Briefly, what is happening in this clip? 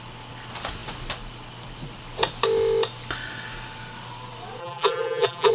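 British telephone ringing tone heard through a phone's speaker as an outgoing call rings out.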